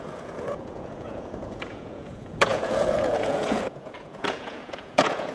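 Skateboard on stone tile paving: a sharp clack of the tail popping at the start, the wheels rolling over the tiles, a loud landing about two and a half seconds in followed by about a second of louder rolling, then two more clacks near the end.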